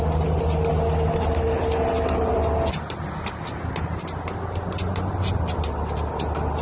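Skipping rope slapping the pavement in light, quick clicks over a steady low motor hum; a higher tone in the hum cuts off about two and a half seconds in.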